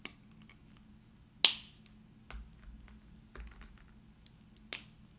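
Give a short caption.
Pens being handled on a desk: sharp clicks.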